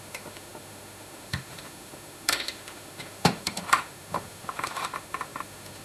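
Small clicks and taps of fingers and tools handling the hook, thread and flash strands at a fly-tying vise. A few faint ticks and one sharp tap come first, then a quick irregular run of clicks in the middle.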